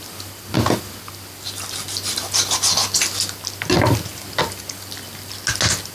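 Knife cutting and scraping through a raw chicken on a wooden cutting board, with a few sharp knocks of the knife and bird against the board.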